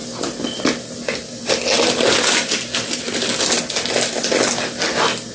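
Crinkling and rustling as a packet of dried bay leaves is opened and searched for a leaf. It starts with a few faint crackles and becomes busier from about one and a half seconds in until shortly before the end.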